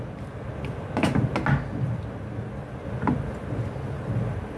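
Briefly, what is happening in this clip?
A wooden spatula stirring sliced raw vegetables in a frying pan.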